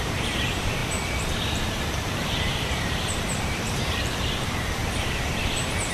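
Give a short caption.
Steady rain falling, with small birds chirping now and then.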